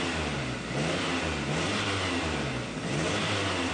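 Car's 16-valve engine revved by hand at the throttle under the hood, its pitch rising and falling several times as the throttle is opened and let go. This is done to richen the mixture and see whether the O2 sensor reads higher voltage.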